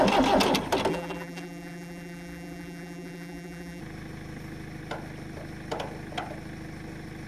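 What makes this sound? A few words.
tractor engine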